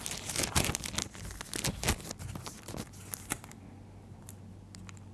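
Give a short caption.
Crinkling and rustling of a clear, tape-laminated paper hairbrush cutout being handled and pressed onto a paper notebook page, in irregular crisp strokes with quieter gaps between.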